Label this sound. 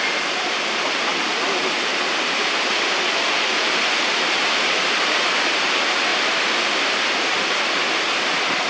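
ambient noise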